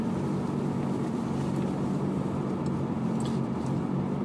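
A car's engine and tyres heard from inside the cabin while driving: a steady low hum.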